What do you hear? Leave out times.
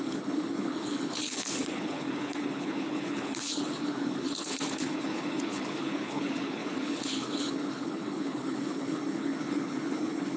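Aircraft cabin noise in flight: a steady rush of engine and airflow with a strong low hum.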